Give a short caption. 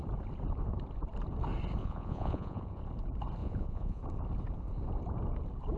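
Wind buffeting the microphone over choppy sea water, with water moving around a kayak, a steady low rumbling noise.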